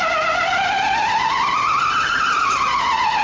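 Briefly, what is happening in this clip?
Ambulance siren on a slow wail.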